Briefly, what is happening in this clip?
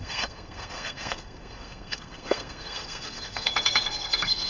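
Small metal wire brush scrubbing rust and dirt off the bare front wheel hub flange, cleaning the rotor mating surface before a new brake rotor goes on. The strokes come in quick runs.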